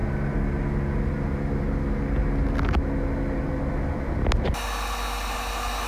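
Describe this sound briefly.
A steady low machine hum with a few sharp knocks.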